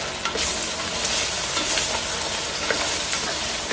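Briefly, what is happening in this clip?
Cubed potatoes frying in shallow oil in a stainless steel pan: a steady sizzle, with the spatula clicking and scraping against the pan now and then as they are stirred. They are being fried until golden brown.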